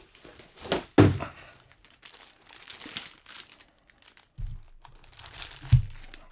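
Clear plastic wrapping on stacks of manga paperbacks crinkling as they are handled, with two dull thuds as books are set down on the table, about a second in and near the end.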